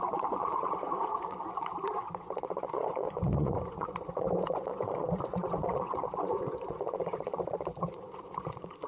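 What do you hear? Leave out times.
Underwater sound through a snorkeler's camera.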